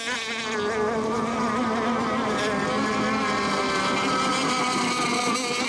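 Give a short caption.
Several radio-controlled racing boats running at full speed together, their high-pitched motors overlapping and wavering in pitch.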